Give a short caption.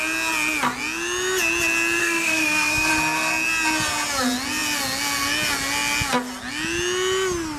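Dremel rotary tool running with a small wire wheel brush, scrubbing dirt off a copper refrigerant line's joint so it will take solder. Its motor whine sags and recovers again and again as the brush is pressed on.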